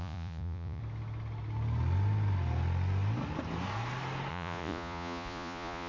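Pickup truck engines running under load while a stuck Chevy pickup is towed out of a flooded mud hole with a strap. The revs dip and climb again about one and a half seconds in, and the engines get louder from there.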